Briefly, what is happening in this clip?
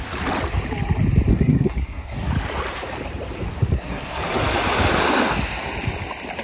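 Small waves washing up on a sandy shore.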